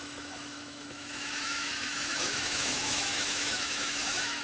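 Lego Technic gear train of a motorised scissor lift running. A small electric motor whirs and the plastic gears grind, starting about a second in and stopping just before the end, with a wavering pitch. A steady low hum runs underneath.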